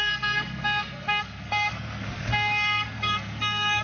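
Car horn honking over and over: a quick string of short beeps, then a longer blast about two and a half seconds in and more beeps after it, over the steady hum of an engine running.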